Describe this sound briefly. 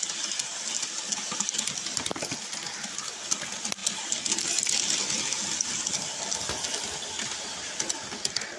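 Garden-scale live-steam train running along its track, heard from aboard a carriage.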